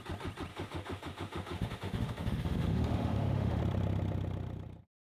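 The Seat Ibiza Cupra's forged 1.9 TDI diesel engine cranks over on the starter in even pulses, catches about two seconds in and runs, louder than the cranking. The sound cuts off suddenly near the end.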